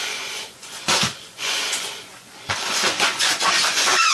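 A woman breathing out heavily a few times and making short wordless vocal sounds, with voiced murmuring near the end.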